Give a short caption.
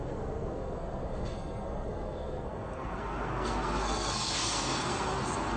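Airliner cabin noise in flight.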